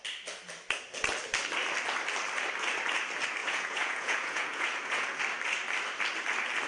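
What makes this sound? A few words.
crowd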